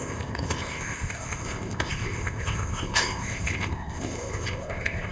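A steel spoon stirring fried shakarpara pieces through sticky sugar syrup in a stainless steel bowl. It makes a wet scraping and rustling, with a few clinks of the spoon against the bowl.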